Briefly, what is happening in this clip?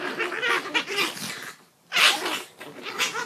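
Two Chihuahuas play-fighting: low, wavering growls, broken by a few sharp bursts of scuffling noise.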